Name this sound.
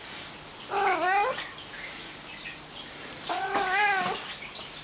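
cat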